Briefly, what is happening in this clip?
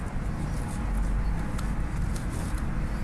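Kitchen knife cutting the rib-bone edge off a raw mutton snapper fillet on a wooden cutting board: scattered light clicks and scrapes over a steady low background hum.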